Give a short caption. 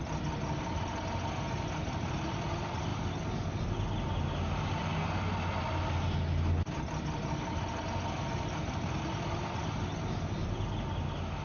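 Steady street traffic: the engines of cars, pickups, a truck and motorcycles running at low speed over a potholed road. The noise stays even.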